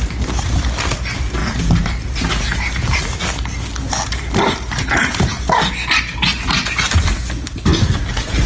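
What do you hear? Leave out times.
Two French bulldog puppies playing and scuffling.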